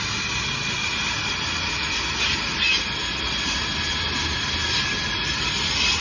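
Car-wash vacuum hose running steadily, with a low hum under a steady high whine as the car's interior is vacuumed.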